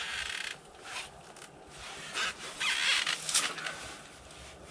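Several short bursts of rustling and scraping: people in winter clothing shifting about and handling ice-fishing gear.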